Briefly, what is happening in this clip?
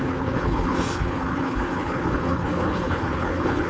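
Loud, steady mechanical drone and rumble of airport ramp machinery heard inside a jet bridge.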